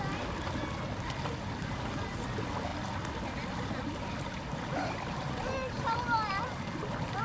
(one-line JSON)
{"title": "Kinderbad Marzili Bern", "date": "2011-06-10 15:17:00", "description": "Kinderbad im Marzili, Brustschwumm gemischt mit Hundeschwumm von einem kleinen Mädchen, die Mutter schaut kritisch zu", "latitude": "46.94", "longitude": "7.44", "altitude": "507", "timezone": "Europe/Zurich"}